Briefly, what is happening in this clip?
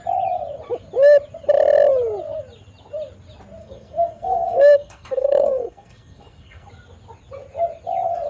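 Spotted dove (tekukur) cooing over and over in quick runs of short, low coos.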